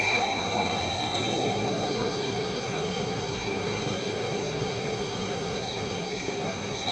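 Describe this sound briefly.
CNC milling machine with a 3.7 kW AC spindle running a program and machining, a steady mechanical sound with several steady whining tones. About four brief, louder high-pitched flares come through it.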